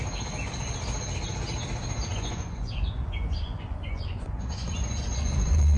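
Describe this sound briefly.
Small birds chirping over and over, with a steady low rumble underneath.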